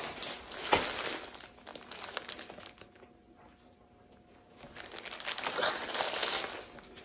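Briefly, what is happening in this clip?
Plastic mailer bags crinkling and rustling as they are handled and gathered up.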